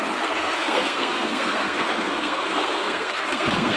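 Tube well outlet pipe pouring a strong, steady torrent of pumped groundwater into a brick-and-cement tank: a continuous rushing. A brief splash comes near the end.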